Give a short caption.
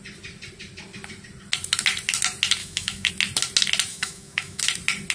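Mustard seeds popping in hot coconut oil in a pan.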